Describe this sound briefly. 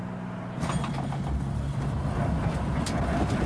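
Arrow Dynamics pipeline roller coaster prototype train running along its steel track with passengers aboard: a steady rumble of wheels with rattles and clatter throughout.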